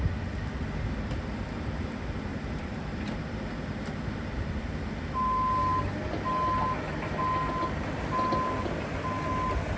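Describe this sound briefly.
Bobcat E50 mini excavator's 48 hp diesel engine running under hydraulic load as the boom and bucket work.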